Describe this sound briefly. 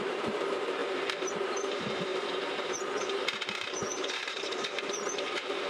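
An angle grinder with a sanding disc runs against a wooden board, its motor pitch wavering under load.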